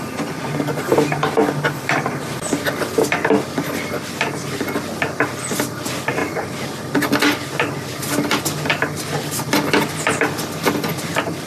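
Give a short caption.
Light, irregular wooden taps and clicks as strips of a glued-up board are knocked into line and steel pipe clamps are handled.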